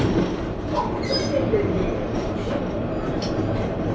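Tram running, a steady rumbling rail noise, with a short knock at the start and a brief faint high tone about a second in.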